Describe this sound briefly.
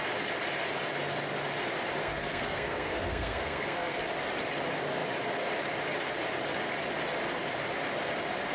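Steady rain falling on roofs and a wet street, a dense, even patter.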